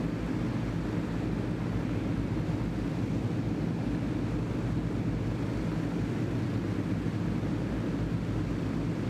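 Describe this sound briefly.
Avro Shackleton Mk3's Rolls-Royce Griffon V12 piston engines, three of the four running together on the ground with their contra-rotating propellers turning, a steady, even drone that holds at one speed.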